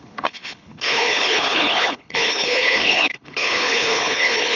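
A few clicks as the Milwaukee M18 cordless chainsaw is handled, then, about half a second in, its electric motor and chain run loud as it cuts through a log, with two brief stops along the way.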